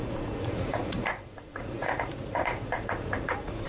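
Light clicks and taps as fingers press soft cookie dough into the cups of a metal muffin tin: a few near the start, then a quick run of about eight clicks in the second half, over a steady low room hum.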